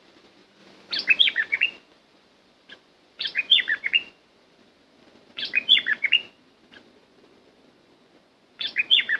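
A bulbul sings a short phrase of quick falling whistled notes four times, with a pause of a second or two between phrases.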